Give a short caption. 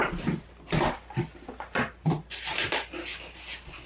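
Hands rummaging in a cardboard shipping box: a string of sharp knocks and scrapes of cardboard and loose parts.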